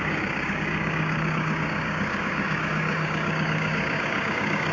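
Diesel engine of a Caterpillar heavy machine running steadily, heard from inside its cab, with a constant low hum.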